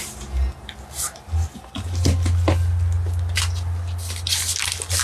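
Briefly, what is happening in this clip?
Rustling and crinkling of items being handled in a cardboard box, with scattered sharp clicks and taps.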